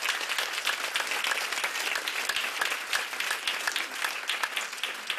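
Audience applauding: many hands clapping in a dense patter, easing off near the end.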